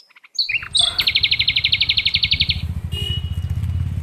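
A few short bird chirps, then an engine running with a low, rapid pulsing from about half a second in, and a fast high trill over it for about a second and a half.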